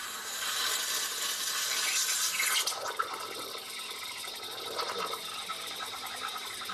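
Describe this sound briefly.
De'Longhi Stilosa EC260BK espresso machine's steam wand frothing milk in a cup.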